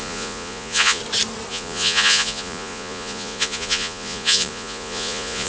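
Honeybees buzzing around an open hive, a steady hum, broken by several short clicks and scrapes as a wooden frame is worked loose with gloved hands.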